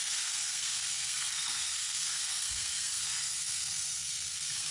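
King prawns sizzling steadily as they fry in hot oil in a wok, turned now and then with a wooden spatula.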